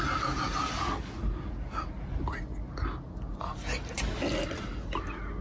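Hushed whispering, with scattered soft clicks and rustles over a low background rumble.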